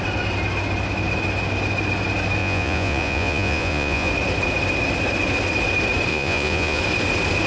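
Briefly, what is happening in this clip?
BR Class 20 English Electric diesel locomotive running past with its train of coaches. A steady high-pitched whistle sits over a continuous rumble of engine and wheels.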